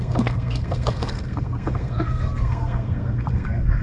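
Ducks calling on the pond: several short calls and one longer call that falls in pitch near the middle. A few sharp splashes from a hooked trout thrashing at the surface come in the first second.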